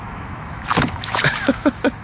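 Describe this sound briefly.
A fish splashing at the water's surface right beside a canoe.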